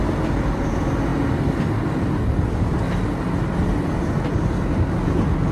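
Cat 6015B hydraulic mining excavator working, its diesel engine and hydraulics running steadily under load while it dumps rock and earth from its bucket into a dump truck.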